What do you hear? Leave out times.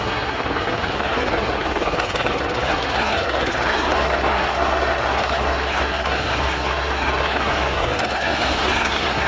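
Royal Navy AgustaWestland Merlin helicopter, with three turboshaft engines, running steadily during its take-off: constant rotor and turbine noise with a low steady hum.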